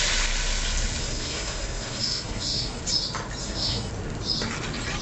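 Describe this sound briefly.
Blended green tomato and serrano chile salsa sizzling in hot oil in a clay cazuela, a strong hiss that eases off as the salsa frying settles.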